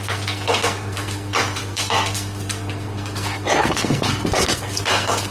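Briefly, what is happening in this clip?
A utensil clinking and scraping against a stainless steel pot as a thick food mixture is stirred, in irregular knocks and clicks, over a steady low hum.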